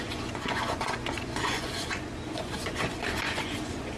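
Paper and thin card being handled on a tabletop: soft rustles with a few light taps and ticks, a small cluster of them about three seconds in.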